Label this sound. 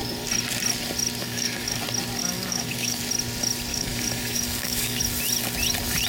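cricket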